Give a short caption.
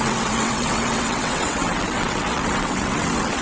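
Onboard sound of a Yamaha Fazer motorcycle engine running on the move, with wind rushing over the microphone.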